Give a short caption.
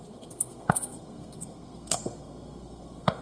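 A nearly empty squeezable plastic honey bottle, held upside down over a measuring spoon and squeezed to get the last honey out: about a dozen sharp clicks and crackles at irregular intervals.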